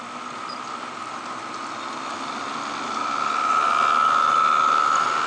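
HO scale model Erie FA and B diesel units running past close by, their motors and gearing giving a steady whine. The whine grows louder, peaks about three and a half to four and a half seconds in as the locomotives go by, then eases as the freight cars follow.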